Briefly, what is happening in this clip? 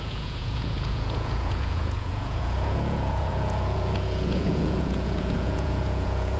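A vehicle engine running steadily under the hiss of tyres through water on a rain-soaked road, with rain falling.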